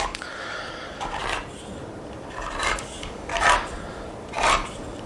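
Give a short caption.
Hand-held can opener cutting round the rim of a food can.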